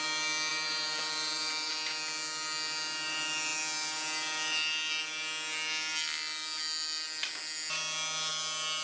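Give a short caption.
Thickness planer on a combination woodworking machine running while an old board is fed through, its cutterhead shaving the wood with a dense hiss over the motor's steady hum.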